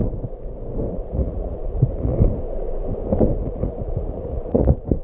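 Muffled low rumbling and irregular dull knocks from a camera held under water in a stream: water moving around and against the waterproof housing. A sharper knock comes a little before the end.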